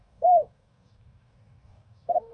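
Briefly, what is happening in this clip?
Spotted dove (tekukur) cooing: the same phrase of several coos.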